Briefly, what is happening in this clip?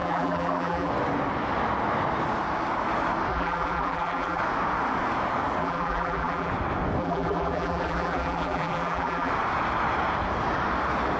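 Steady motorway traffic: lorries and cars passing, with continuous tyre roar and engine rumble.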